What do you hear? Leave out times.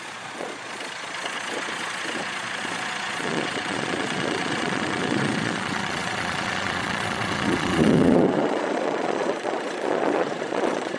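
A David Brown tractor's engine running steadily under load while pulling a mounted plough.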